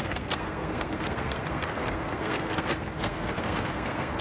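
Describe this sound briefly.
Jet ski running near full speed: a loud steady engine drone with a constant hum, and wind buffeting the microphone throughout.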